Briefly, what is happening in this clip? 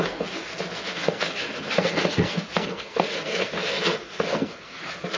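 An alcohol-dampened wipe rubbed back and forth over a dirt bike's plastic side panel, an irregular run of rubbing strokes.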